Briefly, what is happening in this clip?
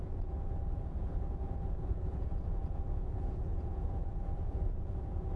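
Semi truck cruising at highway speed, heard inside the cab: the diesel engine and road noise make a steady low rumble, with a faint steady whine above it.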